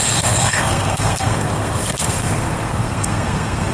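Beer foam fizzing as a freshly opened bottle of Belgian strong ale gushes over, having been barely tapped. The hiss fades over the first two seconds or so, with a few small sharp clicks.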